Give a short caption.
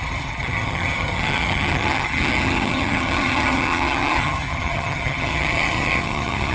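Off-road dirt bike engine revving up and down as it is ridden hard over rough trail, with wind noise on the microphone.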